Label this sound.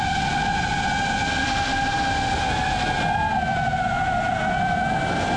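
drone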